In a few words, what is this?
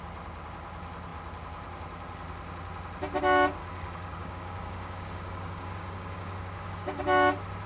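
vehicle horn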